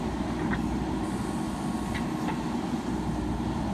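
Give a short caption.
JCB 3DX Super backhoe loader's diesel engine running steadily under digging load as the backhoe works, with a few faint sharp clicks scattered through.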